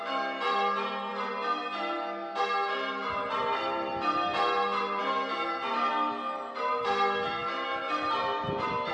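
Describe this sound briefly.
Change ringing on a ring of eight church bells: the bells strike one after another in a steady, unbroken stream, each note ringing on under the next.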